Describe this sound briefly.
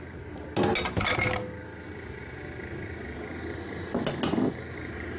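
Electric stand mixer running and beating a dough.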